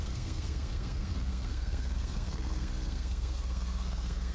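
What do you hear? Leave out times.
Loud outro soundtrack: a steady, low rumbling drone with a buzzing, motor-like edge.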